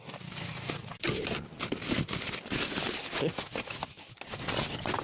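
White plastic packaging rustling and crinkling as it is handled, with a few sharper knocks mixed in.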